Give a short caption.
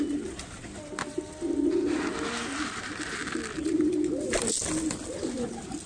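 A flock of domestic pigeons cooing, low coos overlapping one after another. A few short rustling hisses cut in.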